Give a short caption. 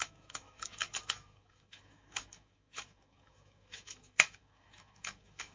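Plastic clicks and taps from handling a selfie stick's phone clamp head as it is turned upright in line with the stick.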